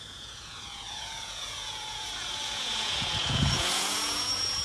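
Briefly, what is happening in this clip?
Radio-controlled Spitfire model plane making a low pass overhead.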